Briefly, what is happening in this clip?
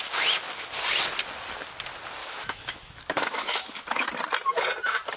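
Snow being scraped and crunched: three or four long scraping strokes with squeaky, rising tones.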